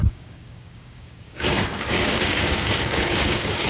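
A short knock, then, from about one and a half seconds in, a couple of seconds of continuous rustling and crinkling of packaging being handled.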